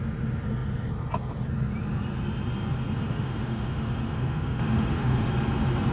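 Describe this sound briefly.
Steady low hum of running bench equipment.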